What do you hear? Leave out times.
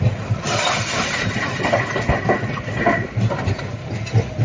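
JCB 3DX backhoe loader's diesel engine running under load with a continuous heavy machinery rumble and clatter, with a faint steady whine.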